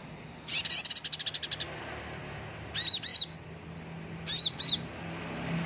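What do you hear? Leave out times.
Male kolibri ninja sunbird calling.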